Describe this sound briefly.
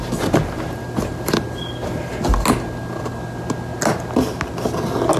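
Clear glitter slime being stretched and pressed by hand, giving off irregular sharp clicks and pops. The slime is still too stiff: it has to be worked to get stretchier and lose this sound.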